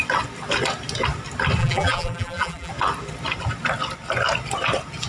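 A dog eating a wet meal of boiled liver, vegetables and kibble from a plastic basin: irregular wet chewing and smacking sounds.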